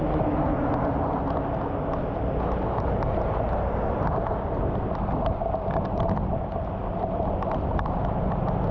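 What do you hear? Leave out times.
Steady rain and muddy storm water running into a clogged street drain, with scattered sharp drip ticks close by.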